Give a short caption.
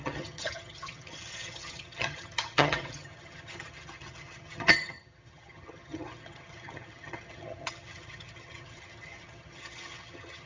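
Dishes being hand-washed in a stainless steel sink: glass and ceramic bowls and cups clinking and knocking against each other and the sink, with water running and splashing at times.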